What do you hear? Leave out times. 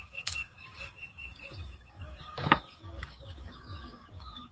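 A homemade alcohol-fired PVC toy gun, built like an FX M3, fires one 8mm steel ball.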